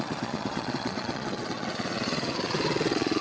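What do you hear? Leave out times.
Speedway motorcycle's single-cylinder methanol-burning engine running as the bike laps the dirt track, with a rapid, even firing beat.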